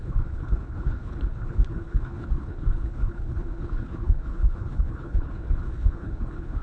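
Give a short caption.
Mountain bike ridden on asphalt: uneven low wind buffeting and thumps on the body-mounted camera's microphone, over a steady hum from the knobby tyres rolling on the road.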